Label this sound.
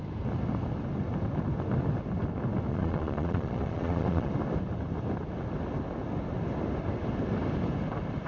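wind and surf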